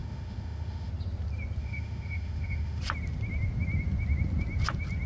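A knife cutting up yellow yam: two sharp knocks about two seconds apart over a steady low rumble.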